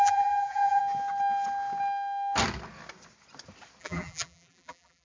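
A car's dashboard warning buzzer sounds one steady tone for about three seconds and cuts off with a loud thump as a car door shuts, followed by a few light clicks and knocks.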